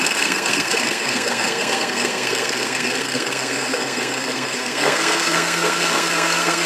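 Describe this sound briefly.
Electric motor of a blending or grinding machine switched on suddenly and running loud and steady.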